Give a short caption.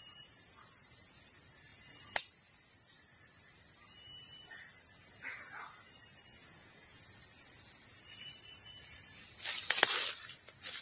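Rainforest insect chorus: a steady high-pitched insect drone throughout.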